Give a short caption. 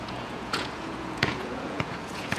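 Basketball bouncing on an asphalt court: scattered dribbles and thuds.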